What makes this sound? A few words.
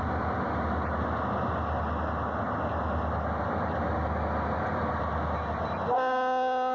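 locomotive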